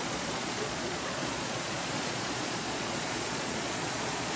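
Waterfall cascading down rock ledges into a pool: a steady rushing hiss of falling water.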